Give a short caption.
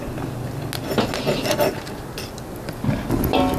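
Heavy two-handled iron karahi set down on an iron trivet.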